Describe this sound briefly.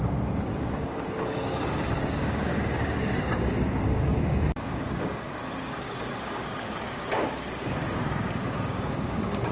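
Crawler excavator's diesel engine running under hydraulic load as it digs and swings.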